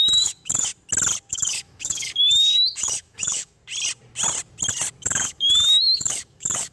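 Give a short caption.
Oriental magpie-robins calling in breeding condition: dense, rapid, harsh chattering.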